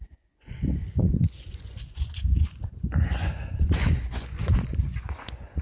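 Irregular rustling and knocking of a phone being handled and moved about close to its microphone, starting about half a second in after a brief near-silent moment.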